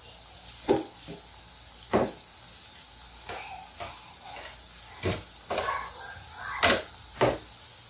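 Strips of stik bawang dough deep-frying in oil over low heat: a faint steady sizzle broken by about ten sharp pops and crackles at irregular intervals.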